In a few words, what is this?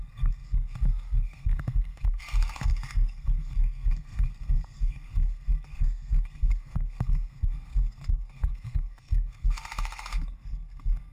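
footsteps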